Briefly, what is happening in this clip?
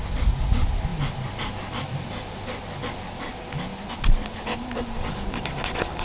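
Dog making low sounds that rise and fall in pitch.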